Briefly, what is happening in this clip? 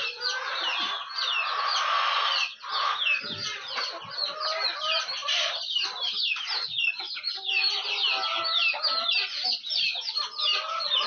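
A flock of heritage chickens, barred Plymouth Rocks and red-brown hens, clucking and calling without a break, with many short, high, falling calls.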